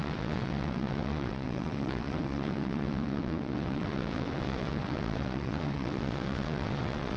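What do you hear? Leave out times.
Honda VTX V-twin cruiser motorcycle running at a steady road speed, heavily masked by loud, steady wind buffeting on the camera's microphone.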